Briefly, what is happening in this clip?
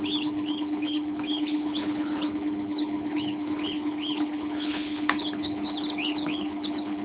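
Baby chicks and a duckling peeping, with many short high peeps in quick runs, over a steady low hum.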